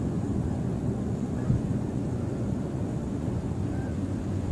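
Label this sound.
golf shot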